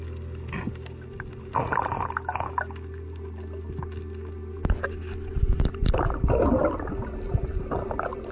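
Underwater sound picked up by a diving camera: irregular gurgling swishes twice, with a few sharp clicks between them, over a steady low hum.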